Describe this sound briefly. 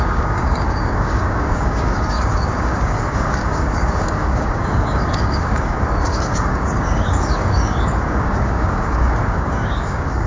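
Small birds giving short, high chirping calls, scattered through, over a steady low background noise.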